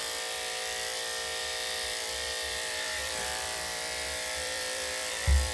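Corded electric dog-grooming clippers running with a steady hum as they are drawn through the dog's chest fur. A brief low thump sounds near the end.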